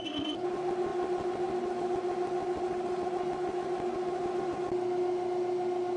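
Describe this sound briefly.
Metal lathe running with a steady two-tone whine from its drive, while a twist drill in the tailstock chuck bores into the spinning metal bar.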